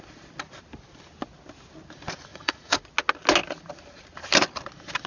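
Clear plastic retail box being handled and opened by hand: a run of sharp plastic clicks and crackles, the loudest about two and a half seconds in, again at three and a half, and at four and a half.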